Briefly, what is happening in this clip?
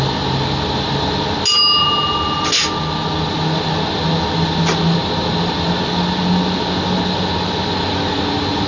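Cab interior of a VL80 electric freight locomotive on the move: a steady hum with low tones that slowly shift in pitch.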